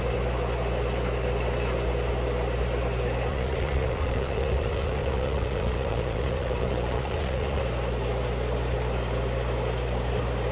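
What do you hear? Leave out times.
Steady low hum of running aquarium equipment, with no change or break.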